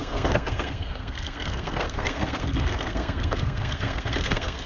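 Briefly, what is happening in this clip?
Mountain bike ridden over a dry, stony dirt trail: tyres crunching on gravel and loose stones, with the bike rattling and knocking over bumps, and a low rumble of wind on the microphone.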